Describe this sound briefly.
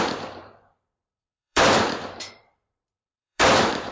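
Smith & Wesson M&P 5.7 pistol firing 5.7x28mm FMJ rounds in slow, aimed fire.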